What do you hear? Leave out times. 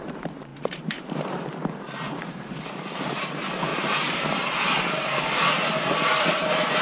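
Footsteps crunching across snow-covered lake ice at a steady walking pace, over a steady hiss.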